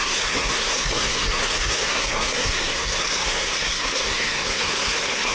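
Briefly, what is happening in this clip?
Mountain bike's 29-inch tyres rolling through shallow floodwater, a steady rushing splash and spray of water.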